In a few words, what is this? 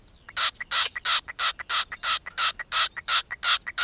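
cockatiel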